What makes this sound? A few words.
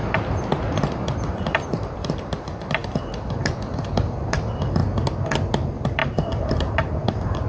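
clicking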